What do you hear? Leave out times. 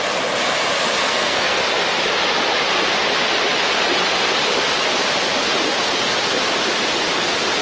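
Dairy barn flush water rushing down a freestall alley, a steady rush of water.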